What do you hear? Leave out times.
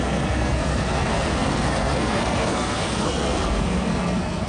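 Volkswagen Golf Cabriolet driving through a flooded ford: a steady rush and splash of water around the car, with a low engine sound underneath.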